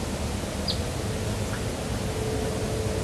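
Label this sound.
bird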